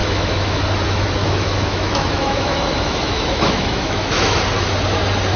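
Automatic heat shrink packing machine running: a steady low hum under an even mechanical noise, with a few light clicks and knocks around the middle.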